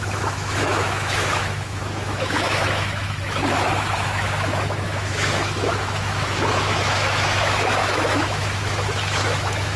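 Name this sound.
waves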